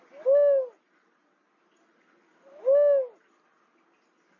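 A cuckoo-dove calling twice, about two and a half seconds apart. Each call is a faint short upslur followed at once by a loud hollow note that rises and falls.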